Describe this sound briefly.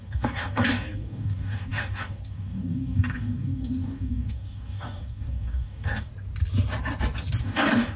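Large kitchen knife cutting raw chicken breast on a plastic cutting board: irregular knocks of the blade against the board.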